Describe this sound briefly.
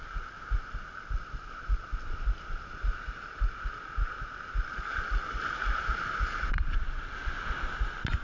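Spinning reel cranked steadily to retrieve a lure, heard as a quick, even run of low thumps over a steady sea hiss.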